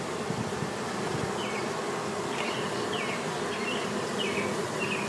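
Steady low hum of a honeybee colony buzzing in an open hive. A few faint, short, high chirps come over it in the second half.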